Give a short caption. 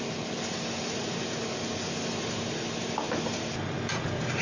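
Crepe batter sizzling on a hot round crepe griddle.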